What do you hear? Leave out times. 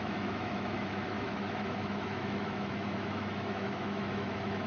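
Steady whir of a running electric fan motor with a constant low hum.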